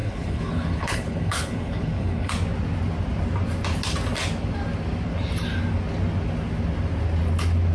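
Thin plastic water bottle crackling and clicking as it is handled and drunk from: a scattering of sharp single clicks, with a cluster around the drink, over a steady low hum.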